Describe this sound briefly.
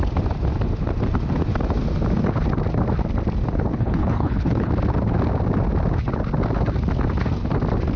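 Wind buffeting the microphone of a camera on a moving Honda CB400 Super Bol d'Or motorcycle in a strong wind. It is a steady, heavy rushing noise, thickest in the low end, that covers the engine.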